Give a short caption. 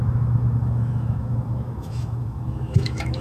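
Low rumble of road traffic going by, slowly fading.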